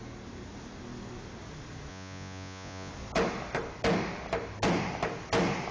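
A small hammer tapping a punch held against a car's sheet-metal roof edge in paintless dent repair: after a steady low hum, about six quick, sharp taps in the second half, each with a short ring, working the dent level.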